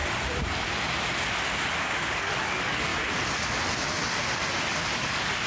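Surf washing steadily onto a sandy beach, with wind on the microphone and one short low buffet about half a second in.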